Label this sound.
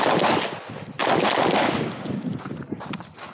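rifle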